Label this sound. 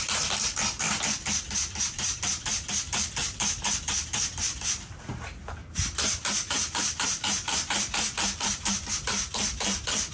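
spray bottle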